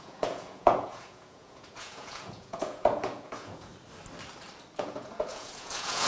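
A spoon knocking and clinking against a bowl and a piping bag as the bag is filled with cream: a few separate knocks, the loudest about a second in. Near the end the piping bag rustles as it is handled.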